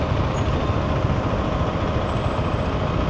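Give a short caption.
Steady engine and road noise from a KTM 390 Adventure's single-cylinder engine riding through city traffic, with surrounding cars and jeepneys.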